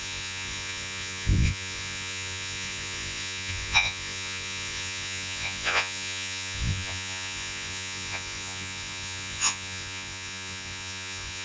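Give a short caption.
Smoked pork and onion frying in an enamelled cast-iron pot: a soft, steady sizzle with scattered sharp taps of spoons on the pot and a few dull knocks.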